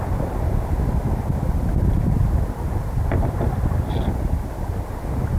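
Wind buffeting an action camera's microphone on a small sailboat under way, a steady low rumble, with a faint click or knock about three seconds in.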